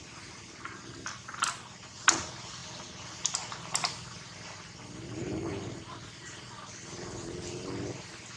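Inflated rubber balloon handled by a monkey: a handful of short sharp squeaks and taps in the first half, the loudest a little under two and a half seconds in. A low hum swells and fades twice in the second half over steady outdoor background noise.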